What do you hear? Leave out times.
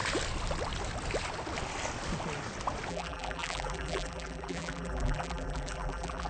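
Wind rumbling on the microphone over choppy lake water washing and splashing against a concrete shoreline wall.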